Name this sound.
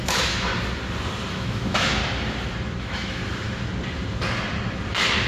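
hockey game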